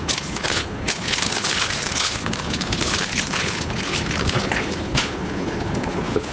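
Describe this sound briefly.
Smashburger patties sizzling on a flat-top griddle.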